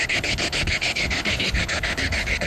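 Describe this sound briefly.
Spirit box sweeping through radio stations.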